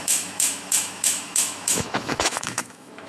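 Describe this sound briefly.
A steel cooking pot handled and set on a gas stove, knocking against it.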